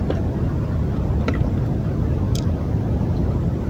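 A few sharp clicks over a steady low rumble: the utility supply being unplugged and the JQX-62F 80 A, 220 V-coil relays snapping over from utility to inverter power.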